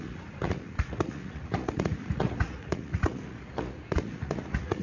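Fireworks display: aerial shells bursting in a rapid, irregular barrage of sharp bangs, about three a second, each with a brief echo.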